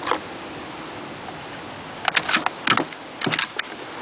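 Bolt of a Davey Crickett single-shot .22 bolt-action rifle being worked while it is loaded: quick sharp metallic clicks in three short clusters, starting a little past halfway, as the bolt is closed and locked down.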